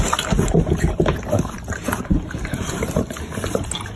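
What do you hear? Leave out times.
Irregular soft knocks, rustling and wet handling sounds as a newborn puppy, coming breech, is drawn out of a Shar-Pei by hand.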